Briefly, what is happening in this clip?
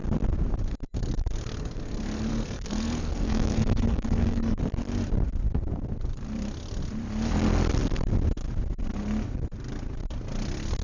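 Quad bike (ATV) engine running loud at speed on a dirt track, heard from the rider's own machine, the engine note breaking up and returning under heavy noise.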